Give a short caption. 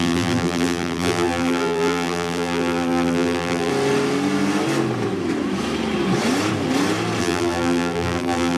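Demolition derby small cars' engines revving hard.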